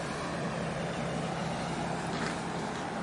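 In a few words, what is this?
boat engine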